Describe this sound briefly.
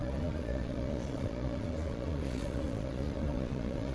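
Inside an SMRT C151B electric train car running on the line: a steady rumble of wheels and running gear with a motor whine that slowly falls in pitch as the train loses speed.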